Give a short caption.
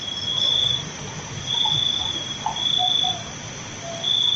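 Insect chirping, a cricket-like call.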